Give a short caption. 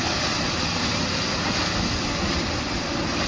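Outboard-powered center-console boats running past at speed: a steady engine drone with the rush of their wakes.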